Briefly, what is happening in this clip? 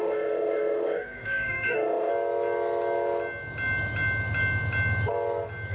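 Amtrak passenger train sounding its horn in several long and short blasts for the grade crossing, the last blast dropping in pitch as the locomotive goes by, while the crossing-signal bell rings rapidly.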